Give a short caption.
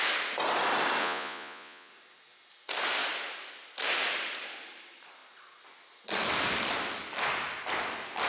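Sharp drill strikes made in unison by a drill team, ringing in a gymnasium.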